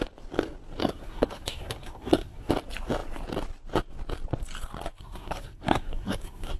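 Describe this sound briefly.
Close-miked crunching and chewing of a mouthful of refrozen freezer frost.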